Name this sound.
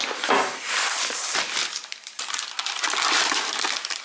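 plastic wrap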